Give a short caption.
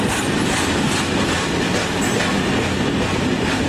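A long freight train of open high-sided Eanos wagons passes at close range, its steel wheels running loud and steady on the rails. Repeated clacks of the wheels over rail joints run through it.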